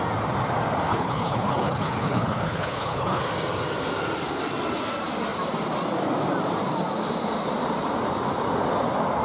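Twin-engine narrow-body jet airliner (Airbus A320 family) on final approach with its landing gear down, passing low overhead: a steady, loud engine roar whose whine slides down in pitch during the second half as it goes by.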